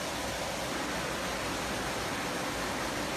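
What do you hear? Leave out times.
Window-mounted evaporative (swamp) cooler running with a steady fan rush, just switched on through a smart plug.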